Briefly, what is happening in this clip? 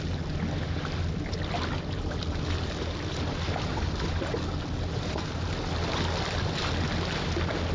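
Seaside ambience: wind on the microphone and water washing at the shore over a steady low hum.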